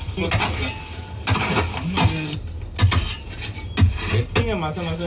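Hand hoes striking earth as the ground is dug, a dull chop about once a second with uneven spacing.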